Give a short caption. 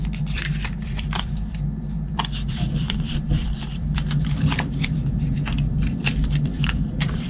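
Strips of blue painter's tape being peeled off a plastic template sheet and handled, giving faint, scattered crackles and clicks over a steady low hum.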